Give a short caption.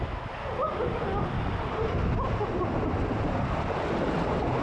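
Water rushing and splashing around an inner tube sliding down a water-slide channel.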